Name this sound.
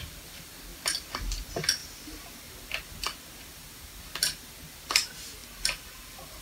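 sock machine needles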